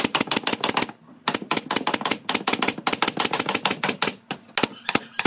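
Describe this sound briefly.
Pneumatic nail gun driving nails into pine pallet boards: several quick runs of sharp, evenly spaced clacks with single knocks between them.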